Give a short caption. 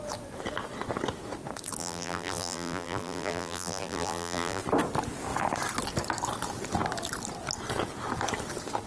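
Close-miked crunching and chewing of frozen ice pieces from an Ice Box ice cup.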